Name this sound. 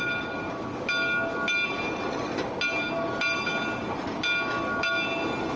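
steam locomotive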